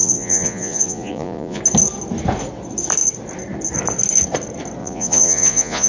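A small bell jingling in short, repeated bursts as a cat rolls and bats at a toy, with soft knocks and scuffles of its play on the carpet.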